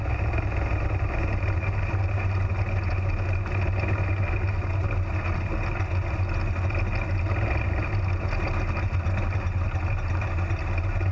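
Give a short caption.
Small race car engine of a Spec Modified (slingshot) running hard through racing laps, a loud, steady drone heard from inside the open cockpit.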